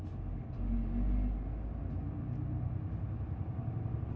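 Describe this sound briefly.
Isuzu KK-LR233J1 city bus's diesel engine running steadily at idle.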